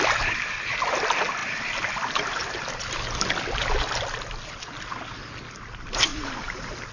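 Small waves lapping and trickling over a shallow rocky reef flat, with many scattered light clicks and one short sharp noise about six seconds in.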